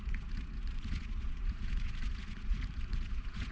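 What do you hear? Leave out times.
Steady wind rumble on the microphone of a GoPro action camera riding on a moving bicycle, with tyre-on-road noise and scattered light clicks and rattles.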